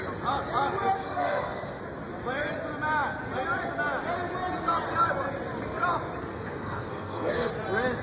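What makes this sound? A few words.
whistle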